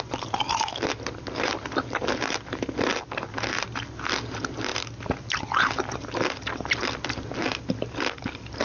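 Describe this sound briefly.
Close-miked crunching and chewing of shine muscat grape tanghulu: the thin, crisp candied-sugar shell cracks into many sharp crackles as the grapes are bitten and chewed.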